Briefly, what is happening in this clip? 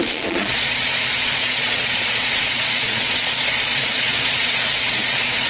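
Beef short rib chunks and onions searing in a large pan on high heat: a steady sizzle with a few louder pops and spatters.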